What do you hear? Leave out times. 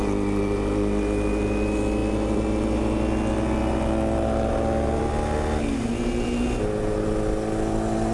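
Kawasaki sport motorcycle engines.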